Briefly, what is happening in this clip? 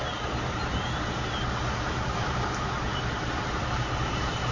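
Diesel engines of parked fire engines running steadily, a constant low drone.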